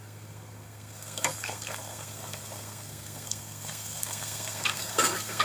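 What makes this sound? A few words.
deep frying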